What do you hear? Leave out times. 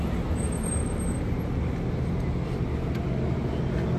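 Street traffic noise: cars moving slowly past, with a steady low engine hum.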